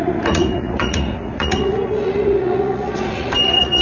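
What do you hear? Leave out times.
Vending machine's metal keypad beeping as its keys are pressed, each press a sharp click with a high beep.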